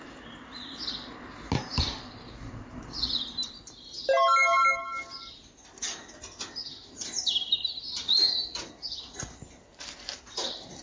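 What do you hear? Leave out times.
Quaker parrots chirping softly and on and off.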